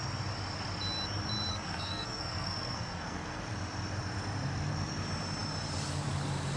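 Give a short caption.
Radio-controlled model airplane in flight: a thin high whine from its motor and propeller that rises and falls with the throttle over a steady background hum.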